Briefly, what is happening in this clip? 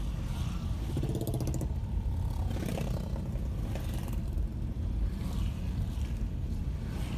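Steady low rumble of a vehicle driving on a wet road.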